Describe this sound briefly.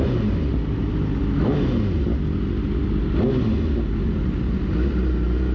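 BMW S1000RR and M1000RR inline-four engines running through Akrapovič exhausts while riding, revving up and down with the pitch rising and falling again and again.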